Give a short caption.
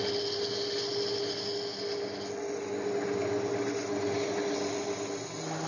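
Wood lathe running with a steady hum while a turning gouge cuts the spinning wooden blank, the hiss of the cut coming and going with each pass of the tool. In the last part the cutting turns into a steadier, finer scraping hiss as a flat scraping tool throws fine dust.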